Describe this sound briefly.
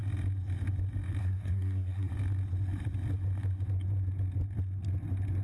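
Steady low rumble of wind and road vibration picked up by a seat-mounted GoPro Hero 2 on a moving bicycle, loud and unbroken.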